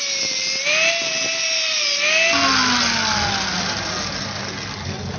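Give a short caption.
Electric angle grinder with a thin cutting disc cutting through the steel body of an old spark plug held in a vise. The cut hisses loudly and the motor's whine wavers and dips in pitch under load.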